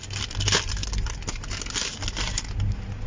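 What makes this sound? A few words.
plastic bag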